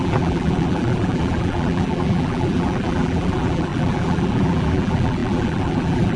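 Steady low hum of background noise, even throughout, with one faint tap about two-thirds of half a second in.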